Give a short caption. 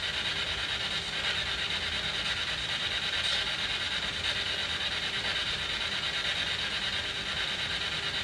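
SB7 spirit box sweeping through radio stations: a steady hiss of radio static with a few brief blips.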